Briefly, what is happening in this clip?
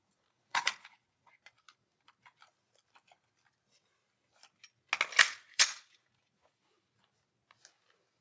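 Sharp metallic clicks and clacks of a semi-automatic pistol being handled between strings of fire: scattered light clicks.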